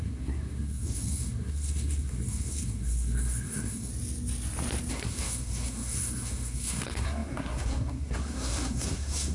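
Irregular close-up tapping and scratching of fingers on a small object held right at the microphone, with a couple of sharper knocks about seven and seven and a half seconds in.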